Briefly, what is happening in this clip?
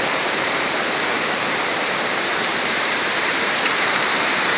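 Steady, even rush of falling and running water from a rain-swollen stream pouring into a narrow rock grotto.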